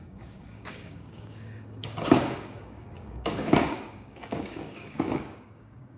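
A string of knocks and clunks from gear being picked up and moved, about five in all, the loudest two in the middle.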